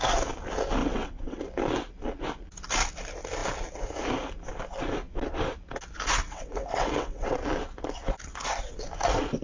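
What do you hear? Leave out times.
Foam ice, shaped as frozen bows, being bitten and chewed: one crisp, crackling crunch after another, packed closely together.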